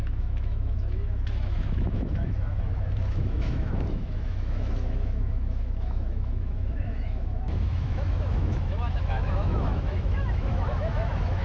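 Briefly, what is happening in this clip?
A passenger ferry's engine running with a steady low drone as the boat pulls away from the jetty, with people talking over it.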